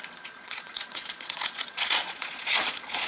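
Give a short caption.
Panini Prizm trading-card pack wrapper being torn open and crinkled by hand.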